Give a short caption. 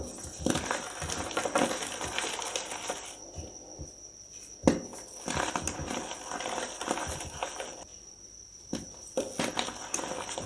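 Reformed gym chalk hearts, dyed red with sand and glitter mixed in, being crushed by hand.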